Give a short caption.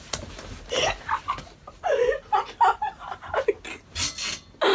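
Boys laughing in short, breathy bursts and snickers, with scattered sharp knocks and smacks from scuffling.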